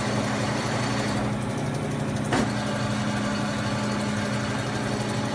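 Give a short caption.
Blanchard 18-36 rotary surface grinder from 1962 running under power, a steady electric machine hum.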